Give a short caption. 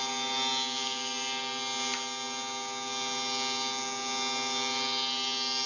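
Combination jointer-thickness planer running, its cutterhead planing recycled pallet boards.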